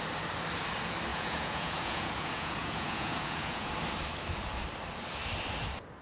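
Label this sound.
jet engine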